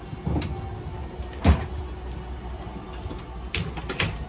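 A few sharp clicks and knocks over a low steady background hum. The loudest comes about one and a half seconds in, and a quick cluster of them falls near the end.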